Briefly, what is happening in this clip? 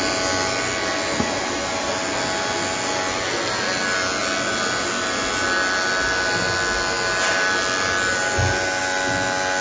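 Electric pet grooming clipper running with a steady buzz as it clips a schnauzer puppy's coat.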